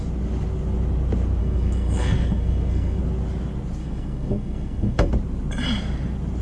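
A small dorm refrigerator being shoved and bumped into a cabinet opening. There are brief scraping rushes and a couple of sharp knocks about four and a half seconds in, over a steady low rumble from the idling truck.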